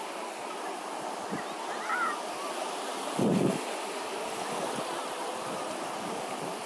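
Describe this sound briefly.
Adriatic sea surf washing onto the beach, a steady hiss of small waves.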